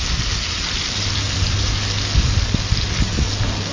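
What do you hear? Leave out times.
Food frying in hot oil: a steady sizzle.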